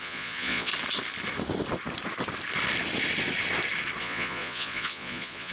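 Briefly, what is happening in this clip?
Mountain bike rolling over a dry dirt trail: continuous tyre noise with rattles, knocks and the ticking of the freewheel hub.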